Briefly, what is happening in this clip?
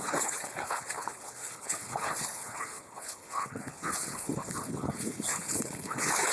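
American Bully dogs splashing and scrambling through shallow creek water, with short dog vocalizations (barks, whines and yips) among the splashing.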